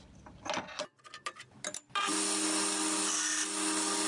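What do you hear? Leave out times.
Vertical bandsaw cutting through a piece of old steel file. It drops almost to quiet.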